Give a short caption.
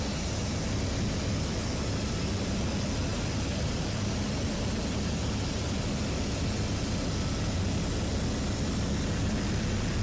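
Helicopter in flight heard from inside the cabin: engine and rotor noise, very loud and steady, a dense hiss over a low hum with no change.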